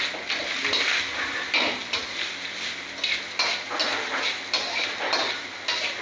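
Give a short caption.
Rice frying in ghee in a black iron wok, sizzling steadily while it is stir-fried.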